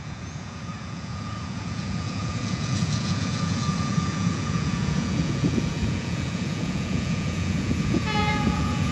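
Pesa Elf electric multiple unit pulling away and passing close by, its rumbling rolling noise and a steady motor whine growing louder as it gathers speed. A brief higher-pitched tone sounds about eight seconds in.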